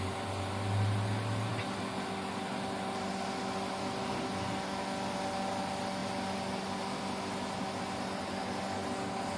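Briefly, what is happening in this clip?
Compressed-air spray equipment running steadily while hydrochrome (mirror chrome) solution is sprayed: a constant airy hiss over a steady machine hum.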